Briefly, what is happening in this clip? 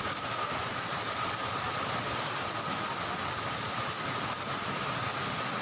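Heavy rain pouring down in a steady, dense hiss, with a thin steady high tone running through it.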